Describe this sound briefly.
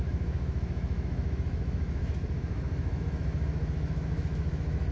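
Diesel railcar running steadily.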